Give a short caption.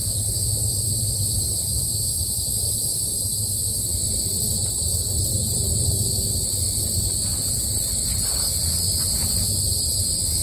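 Steady high-pitched insect chorus, with a constant buzz at two pitches and a low steady rumble underneath.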